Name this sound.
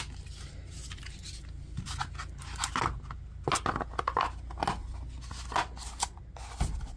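power drill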